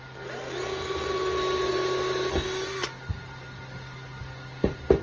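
Cordless drill spinning up and drilling into the wooden bench top with a steady whine for about two and a half seconds, then stopping abruptly. Near the end there are two knocks as the drill is set down on the bench.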